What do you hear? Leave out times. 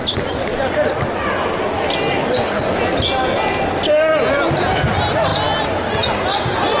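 A basketball dribbling on a hardwood court amid the voices of an arena crowd.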